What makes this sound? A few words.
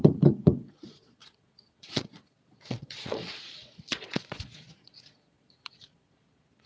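knocking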